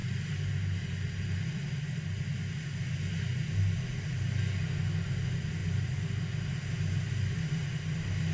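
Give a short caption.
Large flames burning on a steel aircraft fire-training mockup.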